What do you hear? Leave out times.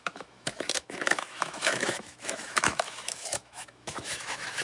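Cardboard shipping box being opened by hand, its flaps and packing rustling and scraping.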